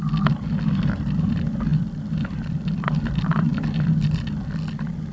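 A steady low rumble with scattered light clicks and knocks, easing slightly near the end.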